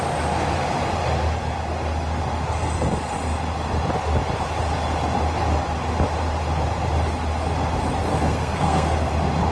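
Steady running noise of a trolley train heard from inside the car: a low rumble of wheels on the rails, with a few short knocks in the middle.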